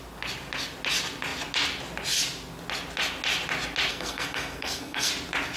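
Chalk tapping and scratching on a chalkboard while an equation is written: a run of short, irregular taps with a few longer strokes.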